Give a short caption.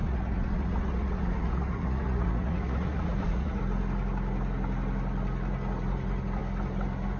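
Diesel engine of a bulldozer running steadily.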